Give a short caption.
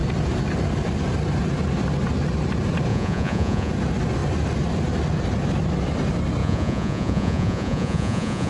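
A mountain river cascading over boulders: a loud, steady, deep rush of water.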